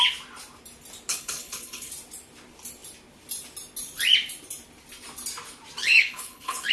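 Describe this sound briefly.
African grey parrot giving a string of short chirps, clicks and squawks, a few gliding up or down in pitch.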